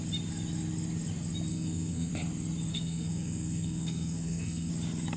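Crickets and other insects chirping steadily over a constant low hum, with faint short chirps scattered throughout.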